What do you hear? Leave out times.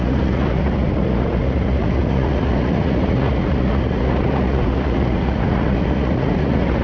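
Polaris Sportsman 570 ATV's single-cylinder engine running while driving, its note rising and falling gently with the throttle, with wind rushing over the microphone.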